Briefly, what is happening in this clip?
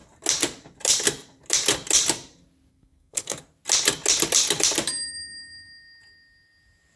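Oliver No. 5 typewriter being typed on: rapid bursts of clacking keystrokes as its typebars strike the platen, broken by short pauses.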